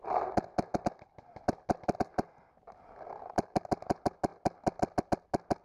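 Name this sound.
paintball marker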